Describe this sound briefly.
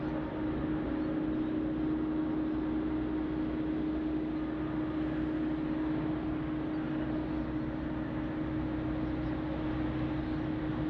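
Diesel-electric locomotives of a loaded grain train running under power as they approach, led by C class locomotive C509: a steady engine drone with a strong constant hum.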